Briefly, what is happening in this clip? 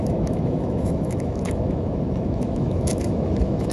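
A knife blade scraping and clicking against a turtle's shell as moss and crusted growth are scraped off: irregular short scratches and ticks, over a steady low rumble.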